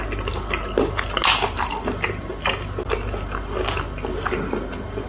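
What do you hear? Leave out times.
Close-miked eating sounds of someone eating pounded yam fufu dipped in peanut butter soup by hand.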